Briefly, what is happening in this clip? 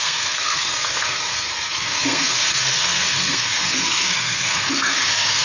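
Sprouted fenugreek, onion and ground spice paste sizzling steadily in hot oil in a kadai, stirred with a steel spatula that scrapes against the pan now and then.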